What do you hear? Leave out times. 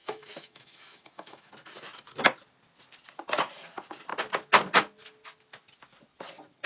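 Wooden muntin strips being handled and laid crosswise on a workbench: scattered knocks and clatters of wood on wood.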